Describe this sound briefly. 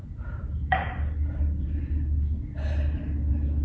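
A woman breathing hard from exertion while pressing dumbbells, with a few sharp exhales.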